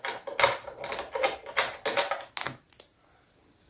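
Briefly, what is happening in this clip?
Hand handling noise from a sofa's detachable side arm being worked loose and its fittings pulled out.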